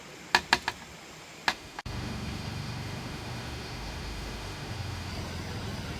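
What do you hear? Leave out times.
Sharp clicks and knocks of bamboo poles being handled and tied into a frame, scattered and irregular.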